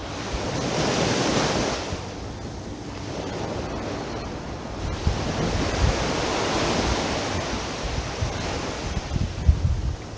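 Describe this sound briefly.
Small waves breaking and washing up a sandy shore.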